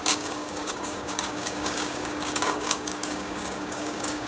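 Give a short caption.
Heavy-duty lathe cutting a large steel rotor shaft: a steady machine hum.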